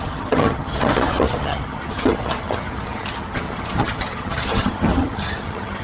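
Knocks, bumps and scuffing of a person climbing in through a window and dropping onto a carpeted floor, with a heavy thump about four and a half seconds in.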